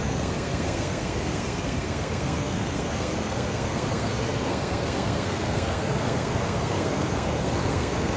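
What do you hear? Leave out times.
The Niagara River's class 6 whitewater rapids rushing: a steady, loud, even sound of churning water.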